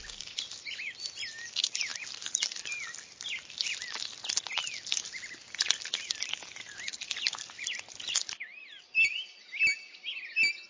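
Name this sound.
bird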